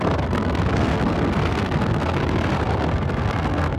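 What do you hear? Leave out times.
Wind buffeting a phone's microphone from a moving car, over road noise.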